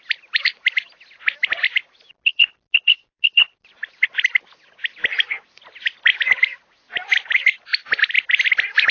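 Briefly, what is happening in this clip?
Common quail calling.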